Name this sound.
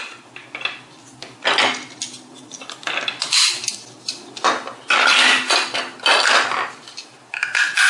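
plastic blocks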